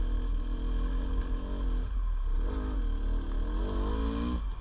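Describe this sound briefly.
Dirt bike engine running and revving up and down as it is ridden along a rough trail, with wind rumbling on the microphone.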